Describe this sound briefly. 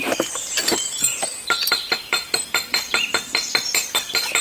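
Birds singing, with scattered clinks of metal pipe fittings being handled.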